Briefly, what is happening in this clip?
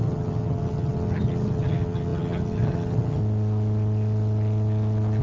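Motorboat engine running steadily at towing speed, heard loud and close from aboard the boat.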